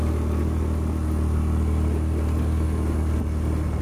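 Motorcycle engine running steadily at low revs with a deep, even note, easing off near the end.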